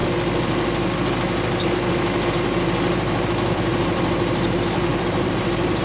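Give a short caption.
MTZ-80 tractor's four-cylinder diesel running steadily under load while pulling a seed drill, heard from inside the cab.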